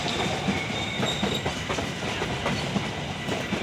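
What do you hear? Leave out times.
Passenger coaches of a local train rolling slowly past at close range, with a steady rumble and the wheels clacking over the rail joints.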